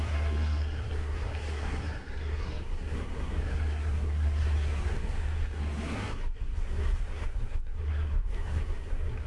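Backhoe dredger working: a steady low machinery rumble with a faint constant hum, under wind buffeting the microphone, and water rushing and splashing as the bucket comes up streaming water, easing about six seconds in.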